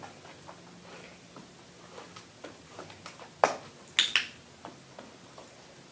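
A puppy's paws tapping and scuffing on a small plastic tub and carpet as it steps in and out, with faint scattered ticks and a few sharper knocks about three and four seconds in.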